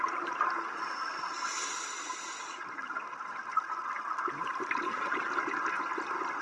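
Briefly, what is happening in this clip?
Scuba diver breathing underwater through a regulator.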